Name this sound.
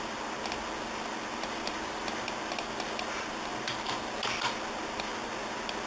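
computer keyboard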